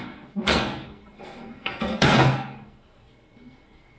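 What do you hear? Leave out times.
Diamond-plate metal truck step box clanking and banging as it is wrestled into place on the frame.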